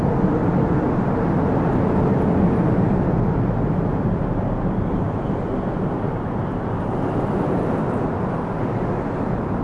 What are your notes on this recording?
Rio Grande Interstate 40 Underpass accessed via Gabaldon Place. Recorded on Tascam DR-100MKII; Fade in/out 30 seconds Audacity, all other sound unedited.